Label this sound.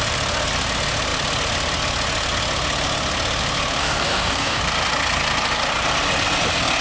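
van engine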